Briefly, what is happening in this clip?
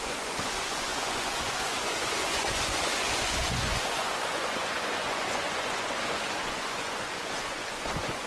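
Waterfall pouring down a rock face.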